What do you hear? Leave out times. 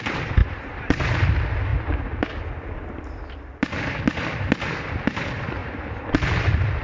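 Daylight fireworks display.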